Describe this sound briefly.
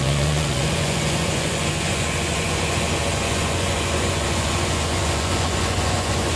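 Sawmill engine running steadily at idle.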